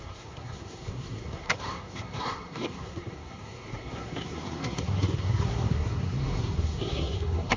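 Street traffic with motorbike engines running, a low rumble that grows louder about halfway through, with a few light knocks and clicks.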